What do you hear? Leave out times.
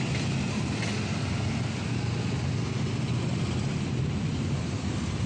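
Road traffic at a level crossing: cars driving over the railway tracks, a steady low rumble.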